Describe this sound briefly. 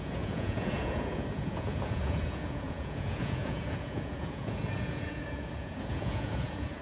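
Empty coal cars of a freight train rolling past at speed. The steel wheels clatter over the rail joints in a continuous stream of clicks, with brief high-pitched wheel squeals a few times.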